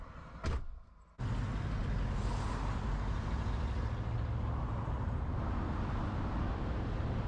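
A single sharp thump about half a second in, then, after a brief hush, the steady low rumble of a pickup truck driving in traffic: engine and road noise.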